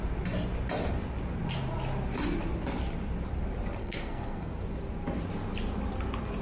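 Close-up eating sounds of chicken chow mein noodles: wet chewing and mouth clicks, with a steel fork working the noodles on a steel plate. A string of short, sharp ticks, the loudest about half a second in and again about two seconds in.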